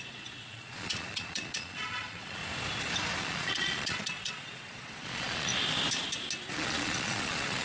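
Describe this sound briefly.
Metal hand tools clinking and tapping against a van's front wheel hub and brake parts.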